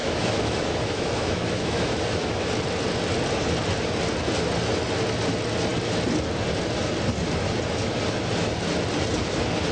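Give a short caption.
Class 33 diesel locomotive's Sulzer eight-cylinder engine running steadily, heard from inside the cab, mixed with the rumble of wheels on the rails as the train moves slowly.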